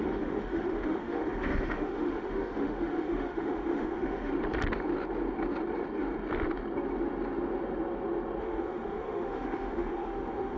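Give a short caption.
Steady wind and road rumble on the microphone of a camera riding on a fast-moving mountain bike, with a few sharp knocks along the way.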